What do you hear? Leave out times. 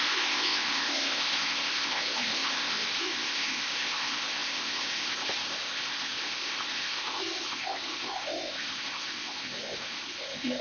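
Pieces of fish frying in hot oil in a wok, a steady sizzle throughout.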